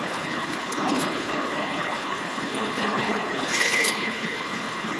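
Steady machinery hum with a faint high whine in the background. About four seconds in comes a brief metallic clicking as an open-end wrench tightens the nut on the tipping machine's blade holder.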